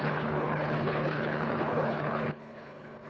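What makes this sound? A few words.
helicopter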